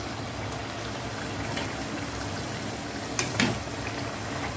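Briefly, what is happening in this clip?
Batter-coated raw banana slices (bajji) sizzling and bubbling steadily in hot oil in a kadai.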